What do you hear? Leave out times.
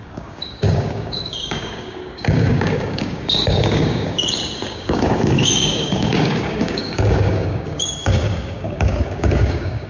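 A handball bouncing and smacking on a sports-hall floor and into players' hands, with sneakers squeaking on the court.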